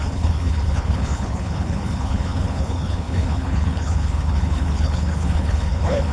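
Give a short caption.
Barred owls hooting.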